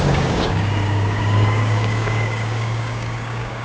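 A vehicle engine running with a steady low hum that sets in under a second in.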